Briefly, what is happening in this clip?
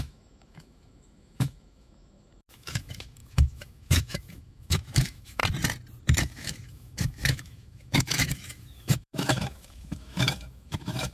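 Metal blade of a long-handled digging hoe chopping and scraping into stony soil at the base of a rock, in irregular strikes with clinks of metal on stone.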